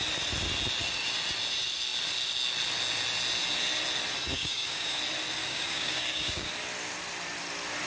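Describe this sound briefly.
Handheld angle grinder with a cut-off disc cutting through steel bars, a steady high grinding whine.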